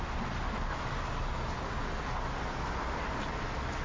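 Steady low rumble of outdoor city street background noise, with no distinct events standing out.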